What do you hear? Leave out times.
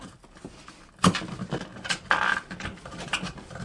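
A blue plastic old-work electrical box and its stiff sheathed cable being handled as the wires are fed into the box: irregular small knocks, clicks and scraping of plastic and wire.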